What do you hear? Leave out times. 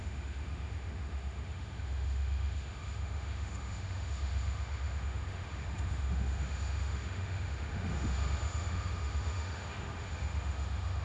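Three EMD six-axle diesel locomotives, an SD40M-2 and two SD40-2s, pulling a freight train with a steady low rumble that grows slowly louder as they approach.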